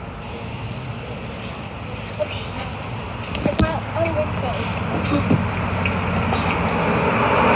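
A single sharp knock about halfway through, then the noise of a car on the street rising steadily toward the end.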